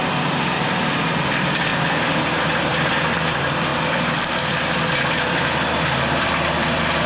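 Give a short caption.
Tractor-mounted forestry mulcher working under load, its rotor of swinging forged-steel hammers shredding brush and small wood on the ground, over the tractor's steady engine.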